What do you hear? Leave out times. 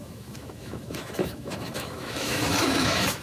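Scissors cutting through parcel packaging: a few small snips and clicks.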